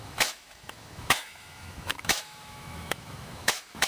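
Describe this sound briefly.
Airsoft rifle firing about a dozen single shots at uneven intervals at point-blank range, each a sharp crack.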